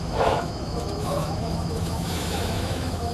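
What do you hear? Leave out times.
Burger buns toasting face-down in butter on a grill pan: a low, steady sizzling hiss.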